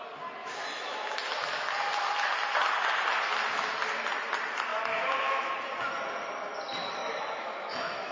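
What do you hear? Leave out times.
Basketball game play in an echoing gym.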